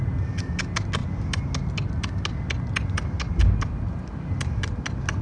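A run of sharp, irregular clicks, a few a second, over a steady low rumble, with one dull thump about halfway through.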